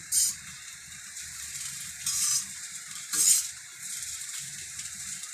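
A metal spatula stirring poha in a metal kadai: three short scraping strokes against the pan, the loudest about three and a half seconds in, over a steady low background.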